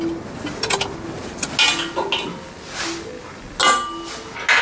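Metal clinks and knocks as a steel lathe tool rest is handled and fitted onto its post. The loudest is a ringing clank about four seconds in.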